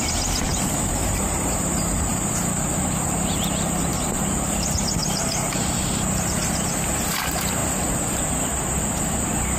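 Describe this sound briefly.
Steady high-pitched insect drone over quiet outdoor ambience.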